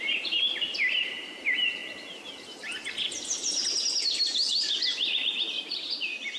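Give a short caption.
Birdsong.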